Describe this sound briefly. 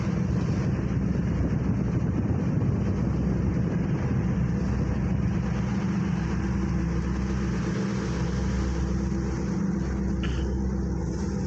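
A seagoing tug's 3,200 hp diesel main engine running steadily under way, a deep, even drone heard from the open deck. Over it, a constant rush of wind and water along the hull.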